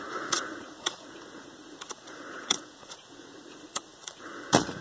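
Scattered small metallic clicks and taps as a screwdriver works a tiny screw into a Dell laptop's plastic case near the keyboard, about half a dozen at uneven intervals, the loudest near the end.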